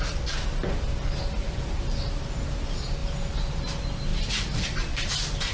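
A foam hand applicator pad rubbing polishing compound into a car's painted hood, heard as soft swishing strokes: a few near the start and a cluster near the end. Under it is a steady low hum with a faint steady tone.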